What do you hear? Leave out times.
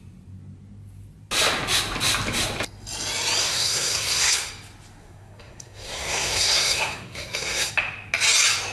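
A cloth rubbing linseed oil into a moose-horn knife handle in rapid back-and-forth strokes, in several bursts.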